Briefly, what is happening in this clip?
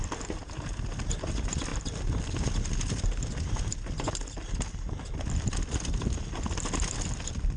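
Mountain bike descending a dirt forest trail at speed: tyres running over dirt and roots, the bike rattling with a constant stream of knocks, and wind rushing over the head-mounted camera's microphone.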